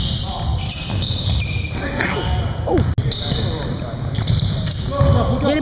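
Basketball game on a hardwood gym floor: the ball bouncing and sneakers squeaking in short chirps, twice near the middle and in a cluster near the end, over the gym's background noise.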